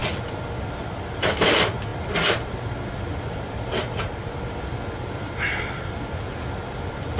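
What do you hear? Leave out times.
Wire brush scrubbing a fresh weld on a broken metal torsion-bar chair spring.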